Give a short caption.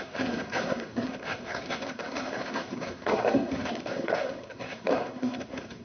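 Light clinks and knocks of steel cookware, with three sharper knocks spread through, over a steady low hum.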